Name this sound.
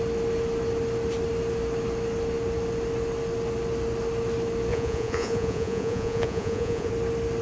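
tone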